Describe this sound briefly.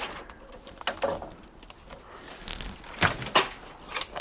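Irregular crunching and rustling of footsteps pushing through brush, weeds and debris.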